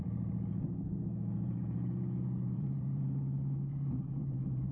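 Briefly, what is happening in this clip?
TVR Chimaera 450's V8 engine and exhaust, heard from a mic outside at the number plate, on the move: the revs dip.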